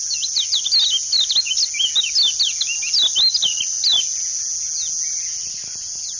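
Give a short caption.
Yellow white-eyes (kecial kuning, Zosterops) calling in three bouts of rapid, sharp, high chirps, with single chirps between them. A steady high hiss of background noise runs underneath, and faint lower calls come in now and then.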